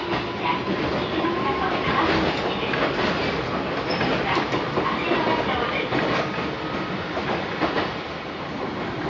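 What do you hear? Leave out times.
Nankai Shiomibashi Line train heard from inside the car as it pulls away.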